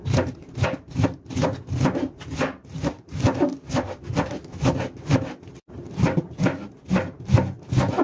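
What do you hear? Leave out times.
Large kitchen knife shredding a head of cabbage on a wooden cutting board.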